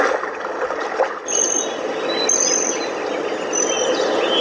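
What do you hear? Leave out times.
Sleep-sound tracks playing from a Core Innovations Galileo alarm clock speaker, switching between several kinds of steady noise. The first has many crackling clicks.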